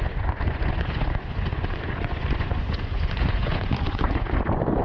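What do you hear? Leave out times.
Waterfall water pouring and spraying straight onto the camera's microphone: a loud, continuous rush peppered with the hits of drops.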